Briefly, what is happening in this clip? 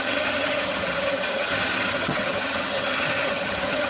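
A steady mechanical background hum with a few light taps from rubber sandal soles being handled on a workbench.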